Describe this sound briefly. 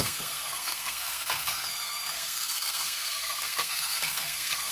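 Small battery motors and gearing of Motor Tomica toy trucks whirring steadily as they drive around a plastic track, with scattered sharp clicks.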